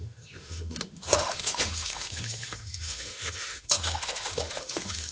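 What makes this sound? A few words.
water splashing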